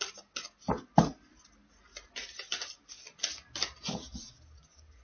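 Oracle card deck being shuffled by hand: a run of irregular crisp clicks and slaps of card on card, with two louder soft knocks about a second in.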